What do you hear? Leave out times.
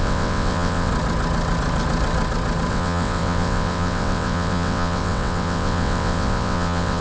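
Light-duty dump truck's engine running steadily at idle.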